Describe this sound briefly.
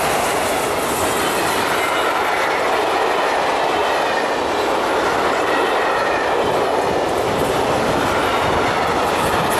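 Electric-hauled freight train of empty flat wagons rolling past at speed, a steady noise of wheels running on the rails.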